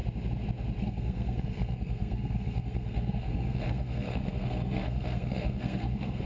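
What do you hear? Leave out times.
Formula Offroad buggy's engine idling steadily, heard from inside the cockpit.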